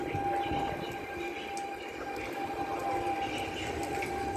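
PKP Intercity Stadler FLIRT electric multiple unit moving past close by along the platform, its electric drive giving a steady whine over the rumble of the wheels on the rails.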